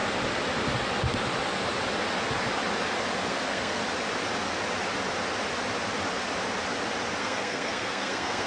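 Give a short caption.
Water pouring steadily over a dam spillway, an even rushing sound.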